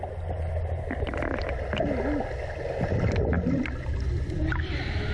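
Pool water heard underwater: a muffled, steady low rumble with gurgling and scattered bubbly splashes as swimmers kick beside a cardboard boat, getting louder about two and a half seconds in.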